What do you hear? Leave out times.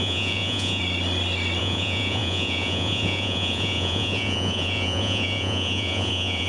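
Train wheels squealing against the rails as the excursion train rolls slowly through the rail yard.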